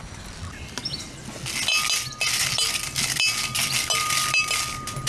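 A spoon clinking and scraping against a pan as dried red chillies are stirred while dry-roasting. It starts about two seconds in, with quick rustling scrapes, sharp clinks and a faint ring from the struck pan.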